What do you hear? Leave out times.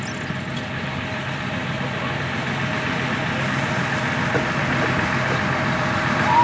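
Small narrow-gauge diesel locomotive running as it approaches, its engine hum growing steadily louder.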